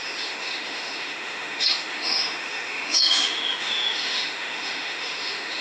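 Caged konin, a small sunbird, giving a few short, sharp, high chirps, the loudest about three seconds in, running into a brief falling trill. This is the konin call used as a lure to get other birds calling.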